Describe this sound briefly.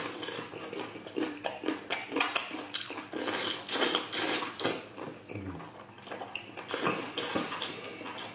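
Wet squelching and tearing as a braised spiced sheep's head is pulled apart by hand, mixed with close-up chewing and lip-smacking, in irregular sticky clicks and bursts.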